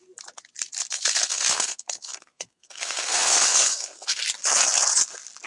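Foil trading-card pack wrappers crinkling as they are handled, in three spells, the middle one longest and loudest.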